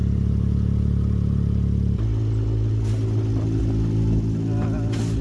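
Dune buggy engine running as the buggy drives along a dirt road; its note shifts abruptly about one and a half seconds in.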